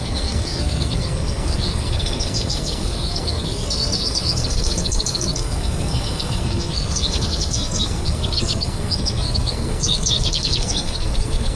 Beaver Pond, Kanata, Ontario, Canada
World Listening Day, WLD, Beaver Pond, South March Highlands, birds, crickets
18 July 2010